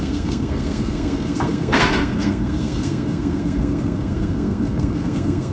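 A toothbrush scrubbing back and forth against a child's teeth, faint, with a brief rustle about one and a half seconds in.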